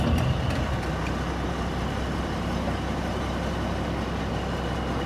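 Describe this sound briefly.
Mack LE garbage truck's diesel engine idling.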